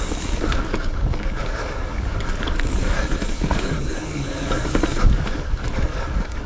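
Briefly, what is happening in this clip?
Schwinn Axum mountain bike ridden over dirt singletrack: tyre noise and rattling knocks from the bike, with wind rumbling on the microphone.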